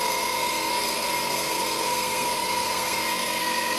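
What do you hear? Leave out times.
Small direct-drive 24-litre air compressor running steadily, its motor and pump filling the tank as pressure builds toward the cut-out at just over 90 PSI.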